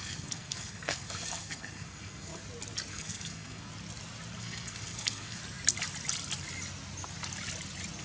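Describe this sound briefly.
Water scooped and poured by hand over a baby macaque, trickling and splashing back into a plastic basin in small irregular splashes, over a steady low rumble.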